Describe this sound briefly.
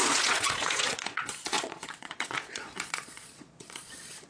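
Foil letter balloon being blown up by mouth: two long breaths of air rushing into it.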